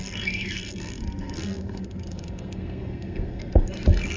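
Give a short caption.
Handling noise of a spinning rod and reel as a hooked fish is reeled in, over a steady low hum.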